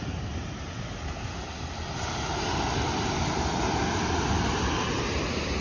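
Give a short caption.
Wind buffeting the microphone over ocean surf breaking below a cliff.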